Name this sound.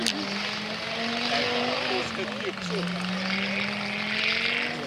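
rally car engine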